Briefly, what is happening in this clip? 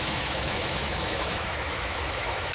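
Steady hiss of wind and light rain.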